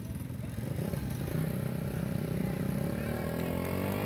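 Two small minibike engines, a 1974 Honda XR75 and an 8 hp Briggs & Stratton, running under way. From about halfway through, one engine's pitch climbs steadily as it speeds up.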